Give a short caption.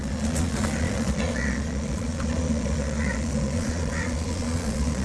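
Steady low hum of a running engine, with a few short, faint bird calls over it.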